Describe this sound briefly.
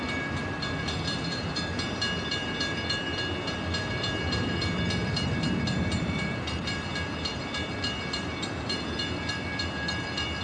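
Conrail diesel freight locomotives approaching at the head of a freight train: a steady rumble of the engines and of wheels rolling on the rails, holding at an even level.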